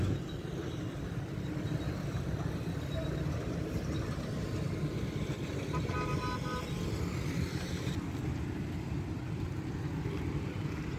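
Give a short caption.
Steady road-traffic rumble from vehicles on a dusty road.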